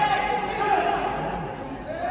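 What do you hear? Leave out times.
Amateur boxing bout in a large hall: punches and footwork thud in the ring, with voices calling out that echo in the room.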